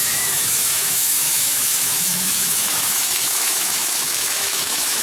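Firework fountains on a castillo fireworks tower spraying sparks, a steady hiss and sizzle.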